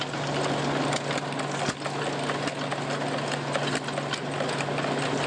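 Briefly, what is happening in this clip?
Antique twin-flywheel stationary gas engine running and driving a wooden farm machine through a long flat belt; the machine clatters steadily with scattered sharp knocks over a constant low hum.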